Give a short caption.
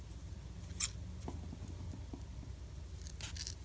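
Scissors snipping through several folded layers of tulle, trimming a curved edge: short snips in small runs with pauses between.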